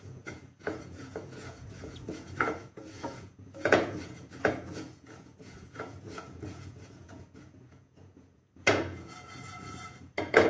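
A wooden spatula stirs and scrapes dry cumin, fennel and carom seeds around a nonstick frying pan in irregular raspy strokes, as the seeds are briefly dry-roasted. Louder scrapes come about four seconds in and again near the end.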